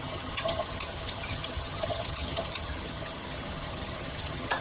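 White onion slices sizzling in hot cooking oil in a wok, a steady frying hiss with a few sharp clicks and pops as the onions are added from the bowl.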